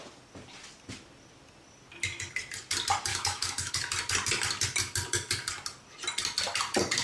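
A metal fork beating raw eggs in a ceramic dish: quick, rhythmic clicking of fork on ceramic, several strokes a second. It starts about two seconds in, dips briefly, resumes, then stops abruptly near the end.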